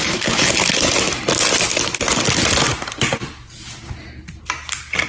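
Thin plastic packaging crinkling as it is cut open with scissors and handled to free a small plastic spray bottle, dense for about three seconds, then a few separate light clicks and taps.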